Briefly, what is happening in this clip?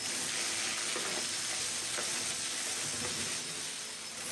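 A few sharp clicks.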